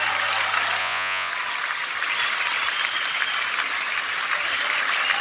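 Large concert audience applauding, with cheers mixed in.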